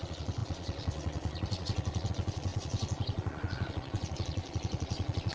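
A small engine running steadily, its rapid, even pulses carrying through the whole stretch, with one sharp click about five seconds in.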